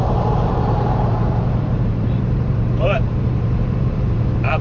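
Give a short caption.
Steady low drone of a semi truck's diesel engine and road noise inside the cab at highway cruise. Indistinct voices come and go through the first two-thirds.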